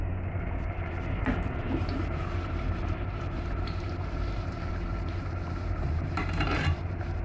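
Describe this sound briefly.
A slotted steel spoon clinks against a steel pot now and then, about eight sharp knocks in all, as fried balushahi are lowered into sugar syrup. A steady low hum runs underneath.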